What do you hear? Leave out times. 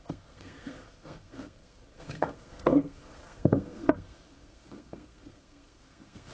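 Wooden router-fence parts being shifted and knocked about on a router table.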